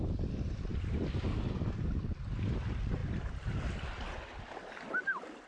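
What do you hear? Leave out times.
Gusty wind buffeting the microphone in loud low rushes.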